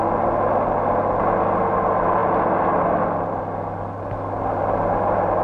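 Jeep engine running steadily as the vehicle drives along a dirt road, over a constant low hum, easing off slightly around four seconds in.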